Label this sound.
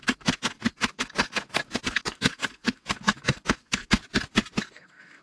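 digging tool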